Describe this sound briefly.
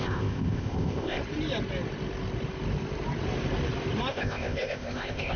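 Engine and road rumble of a vehicle moving through a busy street, with a steady hum throughout and indistinct voices in the background.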